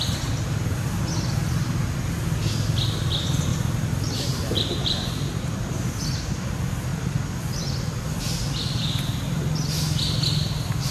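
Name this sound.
bird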